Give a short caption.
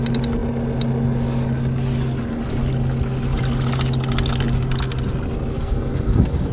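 Steady hum of the kayak's small electric trolling motor, with scattered clicks and knocks from a Shimano Saragosa 8000 spinning reel and rod while a hooked kingfish is being played.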